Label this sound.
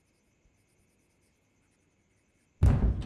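crickets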